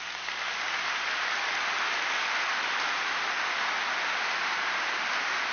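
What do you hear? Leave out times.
Large audience applauding.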